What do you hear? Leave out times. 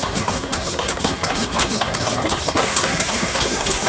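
Small stationary engines running steadily, a fast even knocking beat.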